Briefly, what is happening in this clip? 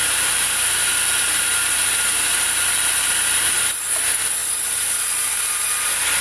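Large sawmill band saw running steadily: a high whine over a low hum.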